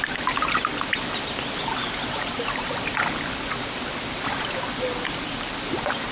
easy lapping of waves on the rocks-birds, White Sea, Russia - easy lapping of waves on the rocks-birds
Easy lapping of waves on the rocks-birds.
Легкий плеск волн о камни, на море полный штиль, в лесу поют птицы.
12 June